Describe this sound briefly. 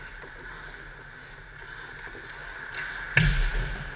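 Ice hockey rink: skates scraping and gliding on the ice over a steady hum, with sharp cracks of sticks and pucks.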